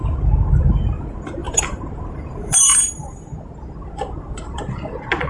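Small metal parts clinking as an Allen bolt and a metal bracket plate come off a motorcycle: one sharp, ringing metallic clink about two and a half seconds in, with lighter clicks before and a quick cluster of clicks near the end.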